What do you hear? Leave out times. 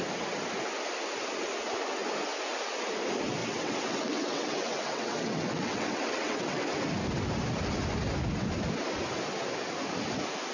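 Ocean swell surging and washing white over a rock ledge, with wind gusting on the microphone in low rumbles that come and go.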